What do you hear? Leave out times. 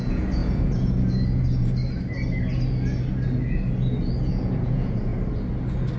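Small birds chirping in short repeated notes over a steady low hum.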